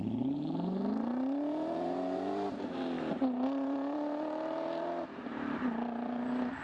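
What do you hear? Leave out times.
BMW E39 M5's V8 accelerating hard, its pitch climbing steeply and dropping at two upshifts.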